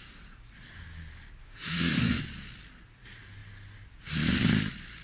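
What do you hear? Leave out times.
A sleeping person snoring.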